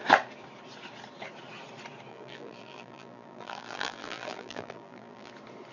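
A small cardboard box being opened by hand: a sharp snap about half a second in, then light sliding and rustling of cardboard and a plastic bag as the contents are pulled out, with a busier rustle around the middle.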